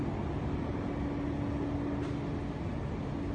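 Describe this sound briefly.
Frozen french fries production line machinery running: a steady mechanical hum and rush, with a low droning tone that fades in and out.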